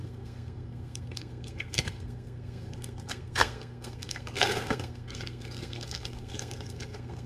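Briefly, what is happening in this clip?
Thin plastic wrappers crinkling as gloved hands peel them off individually wrapped cheese slices.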